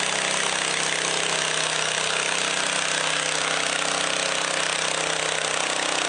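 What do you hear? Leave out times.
Cub Cadet garden tractor engine running steadily at high throttle under load as it drags a weight sled down the pulling track.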